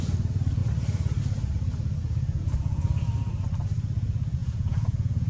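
Steady low rumble of a running engine, even in level throughout.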